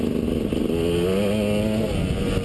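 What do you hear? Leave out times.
KTM EXC enduro motorcycle engine, heard from the rider's helmet camera, revving up and easing off again and again as the bike is ridden along a dirt track.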